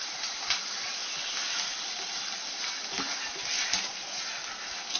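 Hot fried blood sausage and its fat sizzling as they are tipped from a frying pan into a pot of simmering split peas, a steady hiss with a few light clicks and scrapes of the pan rim and spatula, busiest about four seconds in.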